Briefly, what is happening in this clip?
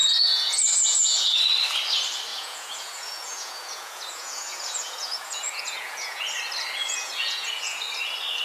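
Birds chirping and calling over a steady background hiss.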